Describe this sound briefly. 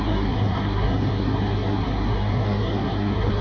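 Lincoln SA-200 engine-drive welder's four-cylinder gasoline engine running steadily; the machine is called rattly.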